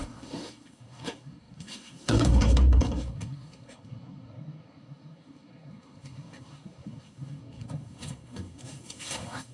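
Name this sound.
angle grinder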